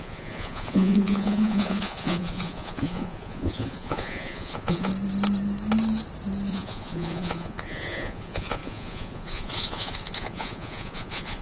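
Paper and card pieces being handled on a cutting mat: intermittent rustling, crinkling and light taps. A few short, soft hummed notes sound between about a half and seven and a half seconds in.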